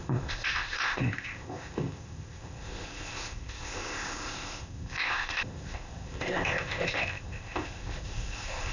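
Aerosol insecticide spray can hissing in bursts: a short puff about three seconds in, then a long spray of more than a second, and another long spray near the end. Knocks and rustling come before the spraying.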